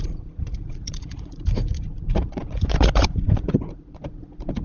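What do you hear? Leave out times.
Irregular small clicks, taps and rattles of tools and small plastic and metal controller parts being handled on a repair bench, with a faint steady hum underneath.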